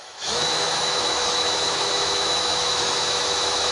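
Combi drill in drill mode on second speed, starting about half a second in and running at a steady speed with a constant high whine as a 7 mm metal drill bit bores into pine sleeper.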